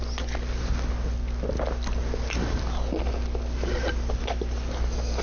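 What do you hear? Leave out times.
Close-up mouth sounds of a person biting and chewing soft, wet stuffed sheep intestines (Iraqi menabir) and chickpeas, with scattered smacks and clicks of the lips.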